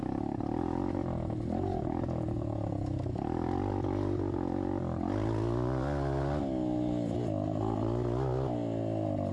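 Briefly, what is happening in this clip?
Honda CRF150F four-stroke single-cylinder dirt bike engine, exhaust with the stock baffle removed, ridden hard.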